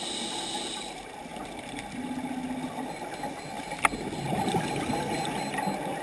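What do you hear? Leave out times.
Scuba breathing heard underwater through a regulator.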